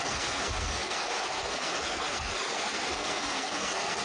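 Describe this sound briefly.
Mountain stream rushing steadily over a small waterfall and rocky cascade.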